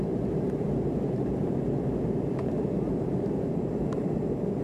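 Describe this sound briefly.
Steady engine and airflow noise heard inside the cabin of a McDonnell Douglas MD-80 airliner climbing out after takeoff, from its rear-mounted Pratt & Whitney JT8D engines. A deep, even rush with a faint steady hum, unchanging throughout.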